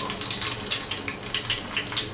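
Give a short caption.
Cumin seeds sizzling in hot cooking oil in a pressure cooker, a steady fizz crowded with tiny crackling pops as the seeds fry.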